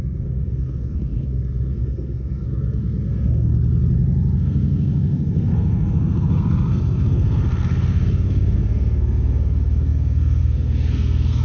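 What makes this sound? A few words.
aircraft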